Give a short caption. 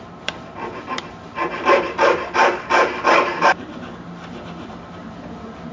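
Jeweler's saw cutting a sheet of sterling silver with quick back-and-forth strokes.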